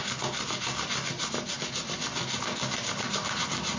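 Pure horsetail-hair shaving brush swirled against a plastic-gloved palm, building shaving soap into lather: faint brushing and rubbing in quick, even, repeated strokes.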